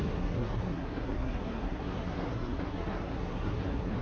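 Ocean surf echoing through a sea cave: a steady, deep rush of noise with no distinct events.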